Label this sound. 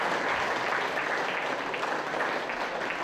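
applause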